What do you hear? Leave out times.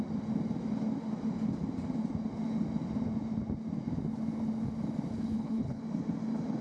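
A freight train's covered hopper wagons rumbling and clattering over the rails as they pass, with a steady low hum throughout.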